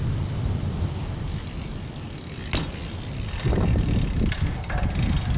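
Wind buffeting the microphone over a 24-inch trials bike riding on concrete, with one sharp knock about two and a half seconds in, then uneven thuds, rattles and light ticks from the bike.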